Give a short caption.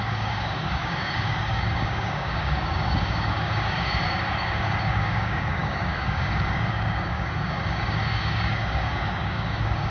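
Boeing 767 turbofan engines running steadily at low thrust with a steady high whine over the jet noise, as the airliner taxis and lines up for take-off.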